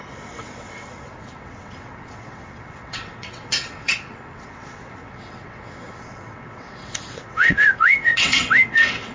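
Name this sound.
whistle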